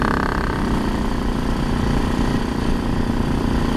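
Yamaha XVS650 V-Star's air-cooled V-twin engine running while the bike cruises on the road, with wind rumble on the helmet-mounted microphone. The engine's note softens just under a second in, then holds steady.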